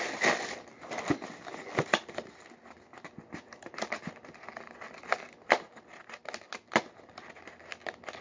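Cereal box and its plastic inner bag being handled: a burst of crinkling at the start, then scattered sharp clicks and taps of the cardboard box as it is turned over.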